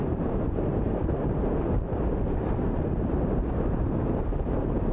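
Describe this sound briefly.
Steady wind rush buffeting the microphone of a camera mounted on the bonnet of a car cruising on an open road, mixed with constant road noise and no distinct engine note or events.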